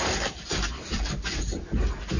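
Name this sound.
dog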